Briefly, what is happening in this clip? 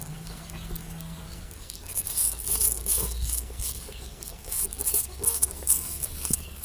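Baby rabbits gnawing and chewing an apple close to the microphone.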